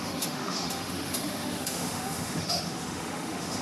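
Steady low rumble of a busy eatery kitchen, with a few sharp clinks and scrapes of a metal spatula on a flat griddle.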